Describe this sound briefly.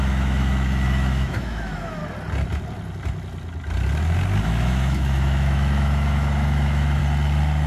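Al-Ghazi tractor's diesel engine working hard to pull an overloaded sugarcane trolley.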